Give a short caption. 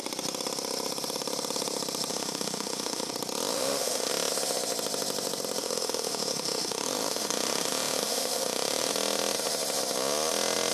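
Clinton D55 vintage 73cc two-stroke chainsaw running just after a choked start, idling and revved up several times, its pitch rising and falling with each blip of the throttle. The owner says its fuelling still needs sorting out, with the Carter carburettor due for a service.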